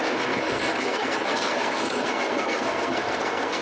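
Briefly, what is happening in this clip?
Metal rattling and clanking from a Kesla 203T forestry trailer crane and its trailer.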